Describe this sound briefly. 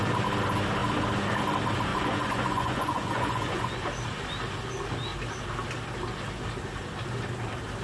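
Beko front-loading washing machine on a delicate wash, its drum tumbling wet laundry with a swish of water.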